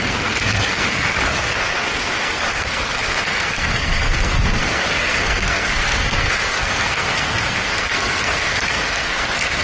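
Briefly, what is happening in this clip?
Steady rain with rolls of thunder.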